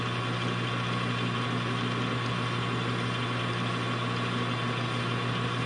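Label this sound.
lathe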